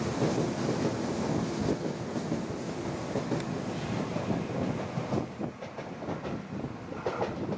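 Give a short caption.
A Tobu Railway electric train runs through the station platform at speed without stopping. Its running noise builds as it approaches.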